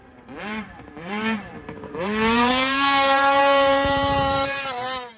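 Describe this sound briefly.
Snowmobile engine revved hard in three long bursts as the sled is lifted into wheelies through powder. Each burst holds a steady high-pitched engine note. Between bursts the engine drops back to low running.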